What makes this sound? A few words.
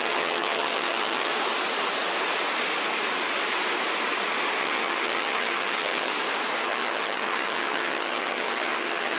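creek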